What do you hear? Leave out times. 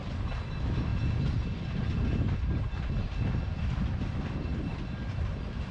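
A train running with a steady low rumble.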